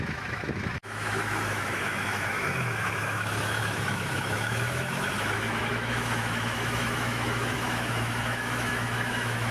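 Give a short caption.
Farm tractor engine running, heard from the driver's seat.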